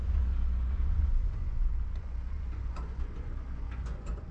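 Two-stroke moped engine with a Polini cylinder and Boost cylinder head running, heard as a steady low rumble that is louder for the first second or so and then eases, with a few faint clicks.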